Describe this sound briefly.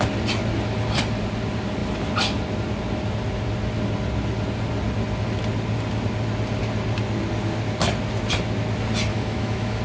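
Sharp snaps from a karate kata being performed: about a dozen crisp cracks at irregular intervals as strikes and stances land.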